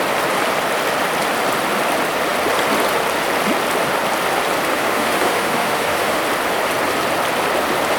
river, Stream sound
Zoom H2n MS+XY
Jinfeng Township, 東64鄉道, 3 April